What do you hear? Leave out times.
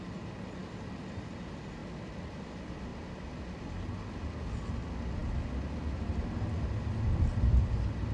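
A car driving.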